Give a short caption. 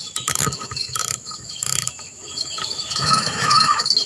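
Spinning reel being cranked to wind in line, over a steady high buzz of insects.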